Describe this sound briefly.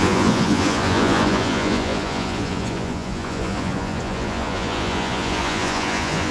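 Sea waves and wind blowing on the microphone.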